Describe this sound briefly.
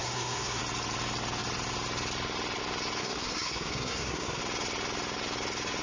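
Homemade circular sawmill, its stationary engine running steadily while the big circular blade rips lengthwise through a green waru (sea hibiscus) log, with a steady hiss of the cut over the engine.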